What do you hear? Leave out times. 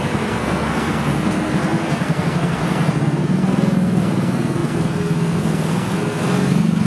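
Road traffic: cars and motorcycles running past in a steady rumble.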